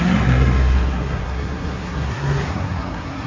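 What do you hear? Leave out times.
Road traffic at night: several cars pass close by one after another, each a swelling whoosh of tyres and engine over a steady low rumble.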